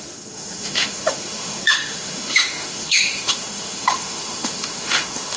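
Macaque chewing a piece of food: sharp wet mouth clicks and short squeaky smacks, scattered about once a second.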